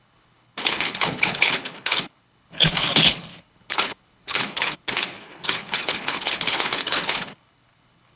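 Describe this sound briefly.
Typewriter keys being struck rapidly in several bursts of typing with short pauses between them.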